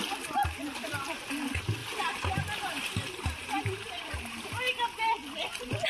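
Water splashing as swimmers paddle with their arms and kick while floating in rubber inner tubes in a swimming pool, with voices mixed in.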